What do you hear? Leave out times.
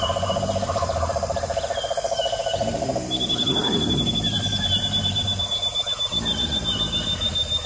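Wildlife ambience.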